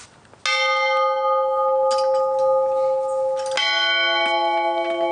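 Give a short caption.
Two rope-pulled church bells hanging on a wooden post frame.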